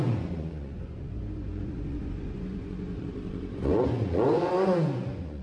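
Superbike engine idling through an aftermarket exhaust with its dB killer fitted. The throttle is blipped twice in quick succession at the start and twice again about three and a half seconds in, and each time the revs rise and fall back to idle.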